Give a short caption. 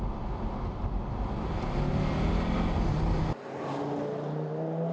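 Audi TT RS's turbocharged 2.5-litre five-cylinder engine accelerating hard in several rising pulls.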